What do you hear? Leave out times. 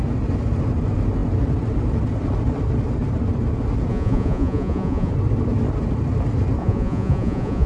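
Mazda MX-5 NB's four-cylinder engine and tyre noise heard from inside the cabin while driving at a steady cruise, a steady drone throughout.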